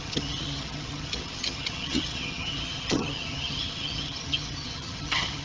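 A screwdriver tip prying a small C-clip off the end of a starter motor's rotor shaft: scattered sharp metal clicks and light scraping, the loudest click about three seconds in and another near the end.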